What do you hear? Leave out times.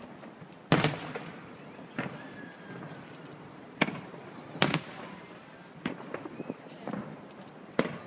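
Aerial firework shells bursting.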